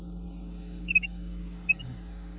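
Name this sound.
bird chick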